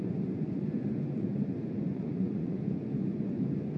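Steady low rushing cabin noise of a jet airliner in flight, the engines and airflow heard from a window seat, with no changes or distinct events.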